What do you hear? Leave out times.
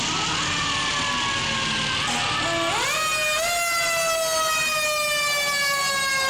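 Fire truck siren.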